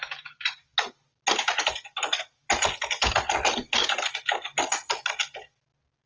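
Typing on a computer keyboard: quick runs of keystrokes broken by short pauses, stopping just before the end.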